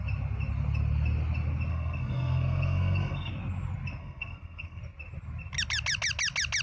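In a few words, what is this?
parakeet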